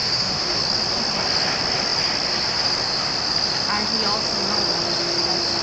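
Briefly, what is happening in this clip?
A steady chorus of crickets makes a continuous high trill.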